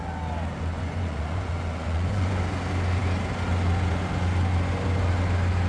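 Engine of a passing parade vehicle running with a steady low drone, growing louder after about two seconds over a haze of street and crowd noise.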